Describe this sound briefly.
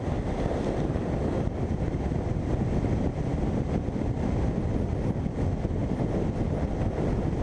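Motorcycle riding at highway speed, heard from a camera mounted on the bike: wind rush over the microphone mixed with the engine and road noise, a steady, dense low rumble.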